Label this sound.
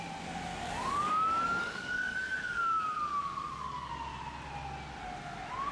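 siren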